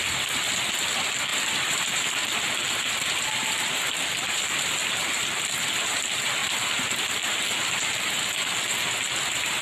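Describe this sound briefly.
Rain falling on a sheet of standing water: a steady hiss dotted with the fine ticks of single drops.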